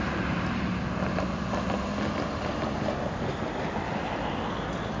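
Jet airliner's engines at take-off power as it lifts off and climbs away, a steady engine noise with wind buffeting the microphone.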